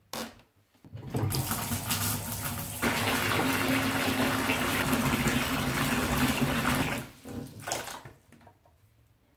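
Bathtub tap running, water pouring into the tub in a steady rush for about six seconds, with a steady low hum joining partway through. A couple of clicks come before it, and the flow stops and tails away near the end.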